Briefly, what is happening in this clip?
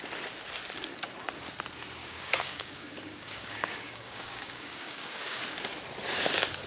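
Footsteps pushing through tall grass and brush: grass swishing and twigs crackling close to the microphone.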